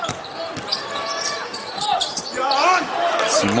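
Basketball game sound in an arena: a ball bouncing on the hardwood court among short knocks and high squeaks from play, with voices from the players and the crowd in the hall.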